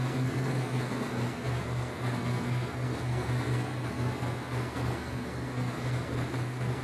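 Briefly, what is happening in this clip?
Fishing boat's engine running steadily at cruising speed, a low even drone, over a rushing of wind and wake water.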